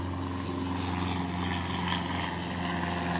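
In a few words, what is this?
engine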